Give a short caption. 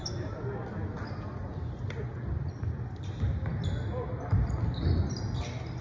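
Sound of a basketball game in a gym: the ball bouncing on the hardwood court, with sneakers squeaking and players and spectators shouting.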